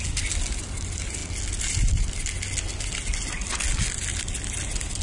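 Salt shaken from a glass shaker onto cut raw mango on a paper plate: a fine scatter of light, high crackly ticks, with one soft low thump about two seconds in.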